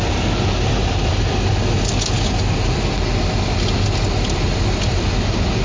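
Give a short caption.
Steady low rumble of outdoor background noise.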